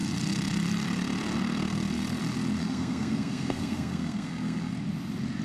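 A pack of racing karts powered by Briggs & Stratton Animal single-cylinder four-stroke engines running at speed, a steady, dense drone of several engines together.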